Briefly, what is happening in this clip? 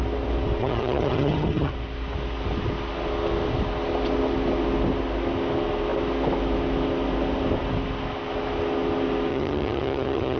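Jeep engine running steadily at low speed while crawling over a rocky dirt trail.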